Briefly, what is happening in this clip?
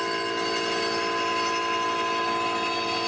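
Milling head of a TOS FUT machining centre cutting a Francis turbine runner blade: steady machining noise with a constant high whine.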